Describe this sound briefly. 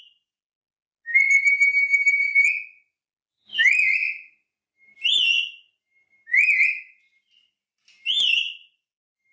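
Black-capped lory giving loud, high whistled calls in full voice, the kind of challenge calls used to goad a rival lory into answering.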